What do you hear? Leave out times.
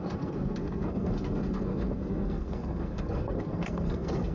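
Cabin sound of an off-road vehicle crawling over a rough trail: the engine runs with a steady low drone while the interior rattles and knocks irregularly over the bumps.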